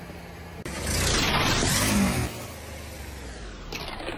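A car rolls past close to the ground on asphalt; the engine and tyre noise swells and fades over about a second and a half. Another car's noise starts to build near the end.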